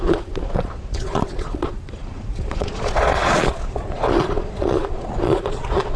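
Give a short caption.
A person biting and chewing frost-covered chunks of ice: a continuous run of crisp crunches and crackles.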